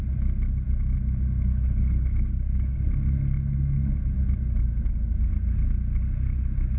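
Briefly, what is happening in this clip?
Can-Am Maverick X3 side-by-side's turbocharged three-cylinder engine running at easy trail speed.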